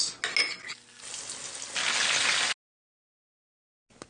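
Breaded chicken frying in hot oil, a sizzle that starts faint, grows louder about two seconds in and cuts off abruptly. Two light clicks come just before it.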